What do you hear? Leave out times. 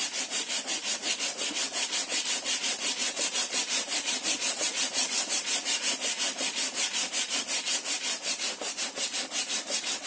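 Coarse P60 sandpaper rubbing by hand over the wooden planking of a model ship's hull, in rapid, even back-and-forth strokes: a steady scratchy hiss.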